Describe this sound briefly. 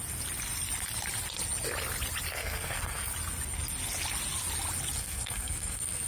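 Outdoor field noise.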